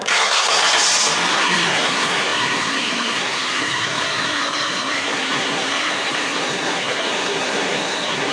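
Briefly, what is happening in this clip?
2007 Hyundai Sonata's 3.3-litre V6 starting.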